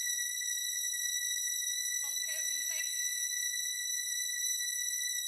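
Part of a club DJ mix: a steady high-pitched tone with overtones is held throughout. Short warbling pitched phrases recur about every three and a half seconds, over a faint pulsing low note.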